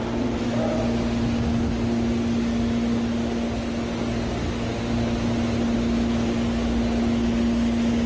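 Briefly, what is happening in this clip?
CPTM electric commuter train at the platform, humming steadily with a low drone and two held tones.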